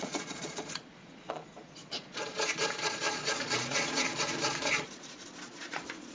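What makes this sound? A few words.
wire brush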